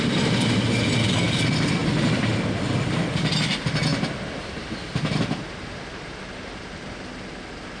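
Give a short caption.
NMBS MS80 electric multiple unit passing over a level crossing.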